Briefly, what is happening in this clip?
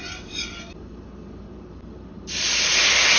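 Butter and flour sizzling in a stainless steel skillet as a roux is made.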